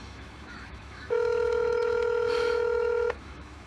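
Ringback tone of an outgoing phone call played over a smartphone's loudspeaker: one steady ring about two seconds long, starting a little over a second in, while the call waits to be answered.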